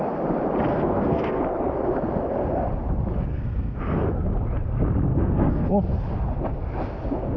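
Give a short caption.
Strong wind buffeting the camera microphone over rushing, splashing water as a kitefoiler rides across choppy water.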